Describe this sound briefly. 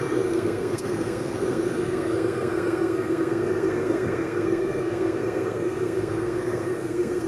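A steady mechanical drone with a constant low hum, unchanged throughout, like a machine or engine running.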